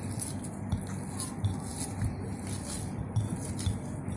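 Hand kneading soft dough in a cut-glass bowl: irregular knocks and clinks of hand and dough pressing against the glass.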